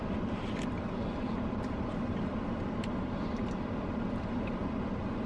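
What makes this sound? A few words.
hum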